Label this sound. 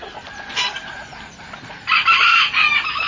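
rooster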